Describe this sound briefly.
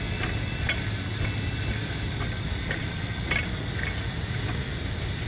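Outdoor street ambience.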